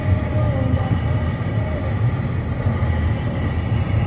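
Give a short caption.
Steady low rumble of a 2020 Honda Civic driving, heard inside the cabin.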